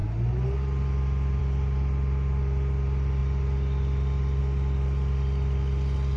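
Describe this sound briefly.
Engine of a truck-mounted boom lift revving up and holding a steady raised speed to drive the boom's hydraulics.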